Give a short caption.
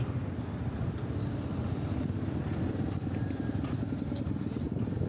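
Motorcycle running steadily on the move, a continuous low rumble with no breaks.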